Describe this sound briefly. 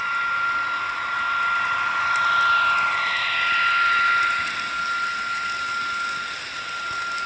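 HO scale model train running on the track, a steady mechanical running sound with a thin high whine.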